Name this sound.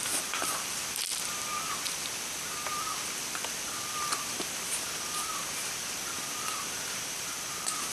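bird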